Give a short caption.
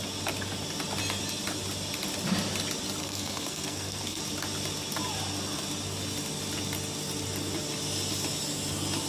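ENERPAT two-ram automatic can baler running: a steady hum from its hydraulic power unit, with light scattered clicks.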